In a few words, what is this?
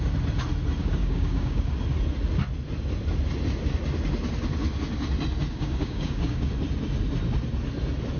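freight train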